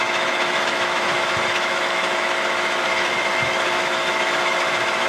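Vertical milling machine running a two-flute high-speed steel end mill at about 450 rpm, taking a pretty good bite along the edge of a steel angle iron under power feed. A steady cutting noise with a few steady hum tones from the machine, even throughout.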